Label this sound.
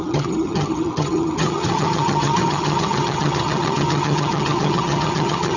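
embroidery machine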